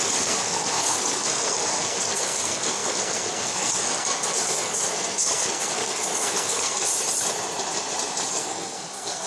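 Indian Railways passenger coaches passing close at speed, wheels clattering over the rail joints with a steady rushing noise. The sound fades away near the end as the last coach moves off.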